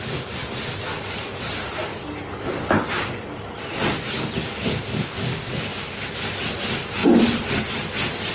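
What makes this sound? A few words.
sponge scrubbing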